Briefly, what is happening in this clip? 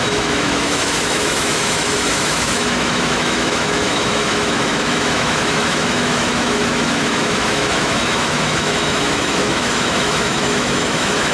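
Dairy ultrafiltration and reverse osmosis membrane plant running: the steady, loud whir of its pumps and electric motors, with a few steady tones over the noise.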